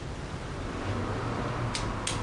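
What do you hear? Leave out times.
Scattered faint clicks and light taps of small fasteners and hand tools being handled at the motorcycle's rear fairing, in two short clusters.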